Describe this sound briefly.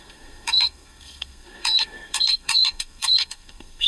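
Turnigy Accucell 6 hobby battery charger beeping as its buttons are pressed to change the charge settings. About eight short, high beeps, each with a faint button click, come at uneven intervals.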